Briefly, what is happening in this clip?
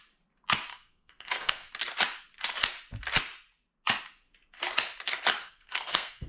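Charles Daly 12-gauge semi-automatic shotgun, a Turkish clone of the Benelli M4, being unloaded by hand. Its bolt is racked over and over, giving sharp metallic clacks in quick pairs and threes. Each cycle works another shell out of the gun.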